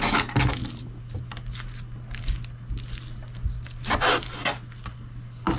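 Knife cutting and scraping raw chicken thigh meat off the bone, with short scrapes and tearing sounds: a cluster at the start, more about four seconds in and again near the end. A steady low hum runs underneath.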